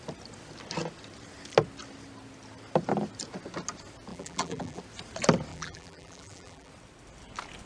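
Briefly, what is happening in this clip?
Kayak paddling: water splashing and dripping off the paddle blade, with scattered short knocks around the boat.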